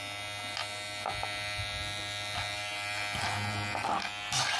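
Kemei KM-1986 hair clipper running with a steady electric buzz. A couple of clicks come about a second in, and louder handling knocks and rubbing come near the end as it is moved.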